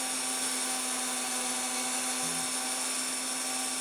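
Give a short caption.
Phlatprinter CNC router cutting a fibreglass sheet: the high-speed spindle runs with a steady whine of several held tones while the bit cuts through the fibreglass.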